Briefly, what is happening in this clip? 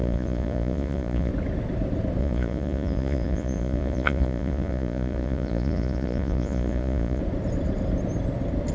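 Steady low rumble of a small boat's outboard motor running at trolling speed.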